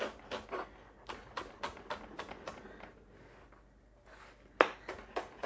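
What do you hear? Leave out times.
Kitchen knife shredding Brussels sprouts on a plastic chopping board.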